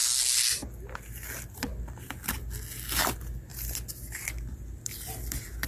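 Masking tape being peeled off the glass and rim of a truck's side-view mirror: a loud tearing hiss of under a second near the start, then quieter picking and scraping at the tape with small clicks.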